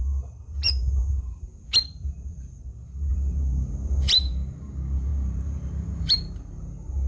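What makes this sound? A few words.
songbird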